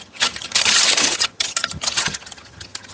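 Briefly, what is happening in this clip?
Shiny anti-static plastic bag crinkling and crackling as it is handled and opened, in irregular bursts with short pauses.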